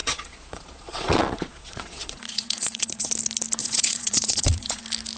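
A single knock about a second in, then the plastic wrapping of a toy blind pack crinkling and tearing in quick crackles as it is opened, from about halfway through.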